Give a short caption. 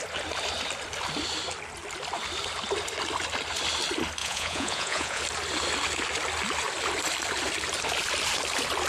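Hooked brown trout splashing and thrashing at the surface of a creek over the steady rush of flowing water.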